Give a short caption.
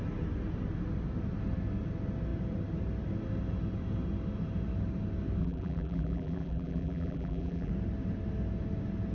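Helicopter cabin noise heard from inside during flight: a steady, loud drone of engine and rotor, with an even, fast low beat from the rotor blades and a thin steady whine over it.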